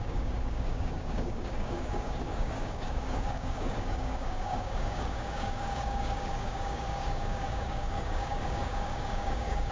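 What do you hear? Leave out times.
Seibu 8500 series rubber-tyred AGT car running on its concrete guideway, heard from inside the cab.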